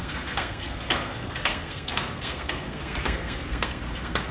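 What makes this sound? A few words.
ticking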